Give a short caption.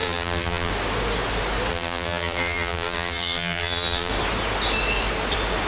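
Roe deer barking.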